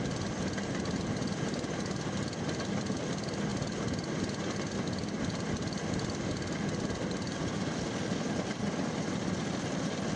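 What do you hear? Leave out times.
The engine of a motorised railway track car (jigger) running steadily as it travels along the line, mixed with the sound of its steel wheels rolling on the rails.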